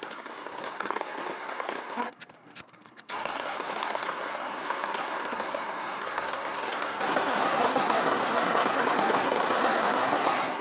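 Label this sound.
rain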